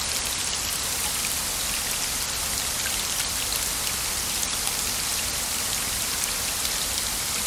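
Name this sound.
rain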